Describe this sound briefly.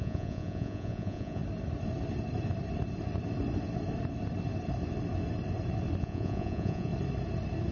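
Homemade propane-fired furnace burning steadily: a constant low rumble from the burner flame while a steel slab heats inside.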